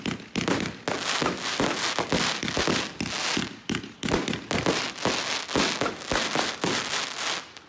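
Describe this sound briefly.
Noi-Z Evolution 30 mm fireworks compound firing shot after shot in quick succession, a dense string of launches and bursts.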